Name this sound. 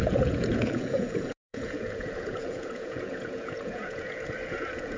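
diver bubbles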